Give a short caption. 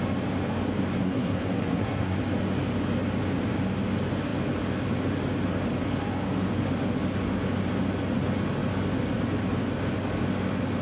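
Sanriku Railway diesel railcar running steadily, a continuous low engine drone mixed with wheel and rail rumble, heard from inside the car.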